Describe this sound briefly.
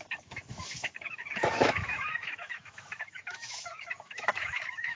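A flock of brown laying hens clucking, many short calls overlapping.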